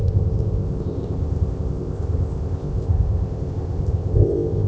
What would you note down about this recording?
Saturday early afternoon at the pond, distant sounds of work and maybe traffic, (Sony PCM D50, Primo EM172)